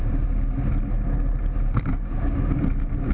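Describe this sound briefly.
Soapbox cart with no engine rolling fast down an asphalt road, heard from a camera on the cart: a steady low rumble of wind buffeting the microphone and wheels on the road, with a few faint rattles.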